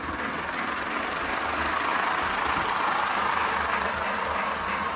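Lionel Pennsylvania Flyer Lion Chief O-gauge toy train running on its track: a steady whirring, rumbling running noise that grows a little louder in the middle, then eases.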